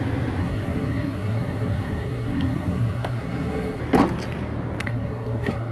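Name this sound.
car door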